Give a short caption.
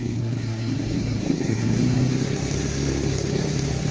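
Can-Am Outlander 400 ATV's single-cylinder four-stroke engine idling with an even putter.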